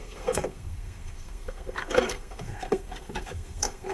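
Light handling noise of the back panel of an old tube radio being worked loose and lifted off its cabinet. A few sharp clicks and knocks come through, the loudest about two seconds in.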